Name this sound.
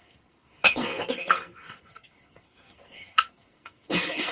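cough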